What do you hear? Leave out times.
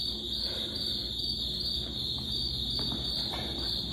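Steady high-pitched cricket trill over a low steady hum in a shop, with faint footsteps.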